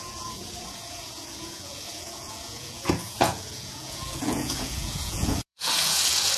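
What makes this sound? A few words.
frying food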